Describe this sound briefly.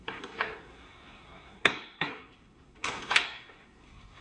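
A deck of affirmation cards being shuffled by hand: a long run of quick papery riffles and sharp card slaps at uneven intervals.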